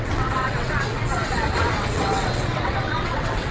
Neihu Rd., Taipei City - Night market
Walk in the park, Traffic Sound, Night market, A variety of shops and tapas
Binaural recordings
Neihu District, Taipei City, Taiwan